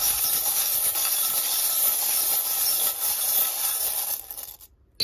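A handful of small divination charms shaken together in a dense, continuous rattle for about five seconds, stopping abruptly, then a brief clatter near the end.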